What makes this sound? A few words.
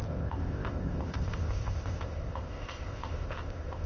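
truck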